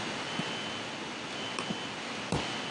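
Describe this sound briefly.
Computer keyboard keystrokes and clicks, sparse and irregular, some in quick little runs, as code is edited and a command is typed.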